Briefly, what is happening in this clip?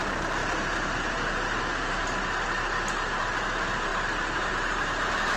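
Crane engine running steadily.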